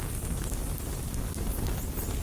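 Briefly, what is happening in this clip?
A steady, low, wind-like rumble, dotted with scattered faint high clicks and crackles.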